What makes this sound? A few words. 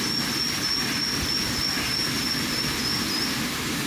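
insect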